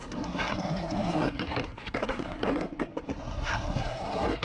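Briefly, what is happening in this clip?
Skateboard wheels rolling on asphalt in repeated runs, broken by sharp wooden clacks as the board is popped, the nose strikes the edge of a box and the wheels land back down: attempts at a backside noseslide that catch in a nose stall rather than sliding.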